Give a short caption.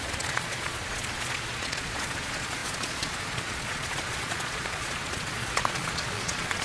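Rain falling steadily on tree foliage: an even hiss with many scattered sharp drip ticks.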